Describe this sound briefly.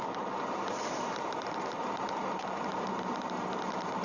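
Western Star quad tipper truck on the move: steady engine and road noise, with frequent small clicks and crackles over it.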